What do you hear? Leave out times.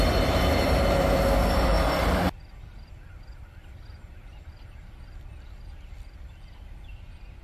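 Diesel-electric freight locomotives of a tanker train approaching and passing close by, growing steadily louder.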